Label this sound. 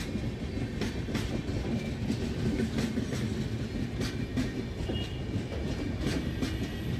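train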